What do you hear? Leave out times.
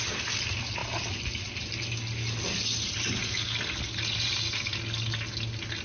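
Battered dolphin fish pieces sizzling in hot oil in a frying pan: a steady crackling hiss, with a few light clicks from metal tongs.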